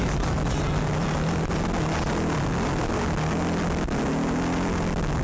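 Yamaha Rhino side-by-side's single-cylinder engine running hard at speed over a rough dirt track. Its pitch rises and falls repeatedly with the throttle, under a steady rush of wind and track noise.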